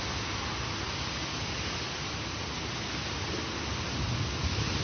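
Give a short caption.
Heavy, steady rain with low rumbles of thunder swelling in several times.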